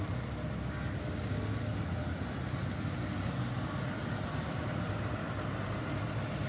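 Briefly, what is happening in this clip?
Diesel engines of pneumatic-tyre and tandem road rollers running steadily as they compact fresh asphalt.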